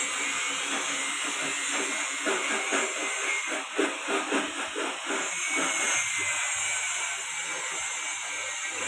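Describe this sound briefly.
JG 25 electric grass chopper running at speed, its blades cutting grass stalks fed into it.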